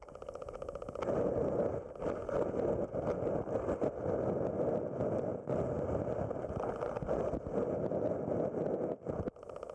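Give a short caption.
Small stream's flowing water heard through a camera held underwater.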